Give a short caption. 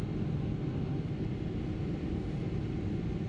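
Cabin noise of a Boeing 777-300ER climbing after takeoff: its GE90-115B engines running at climb thrust with air rushing past the fuselage, a steady low rumble.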